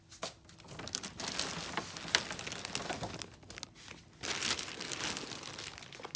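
Plastic packaging and shopping bags crinkling and rustling as they are handled, starting about half a second in and dying down near the end.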